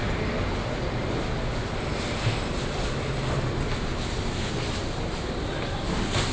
Fumin Rd., Wanhua Dist., Taipei City - Walking in the traditional market
Walking in the traditional market, Traffic sound, Before the start of the business is in preparation